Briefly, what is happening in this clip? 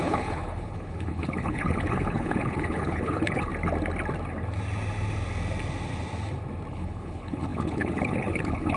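Muffled underwater sound through a camera's waterproof housing: a steady low hum.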